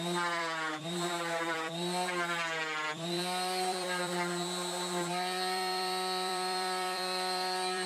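Electric random orbital sander running and sanding wood; its motor pitch dips and recovers repeatedly as it is pressed on and eased off the work. About three seconds in it is lifted off the wood and runs free at a steady, slightly higher pitch.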